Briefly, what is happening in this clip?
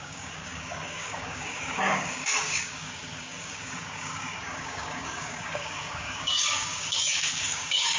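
A metal turner scraping and clanking against a metal wok as sawi greens and green chillies are stir-fried. The clanks come in clusters and ring briefly, over a steady low sizzle of frying.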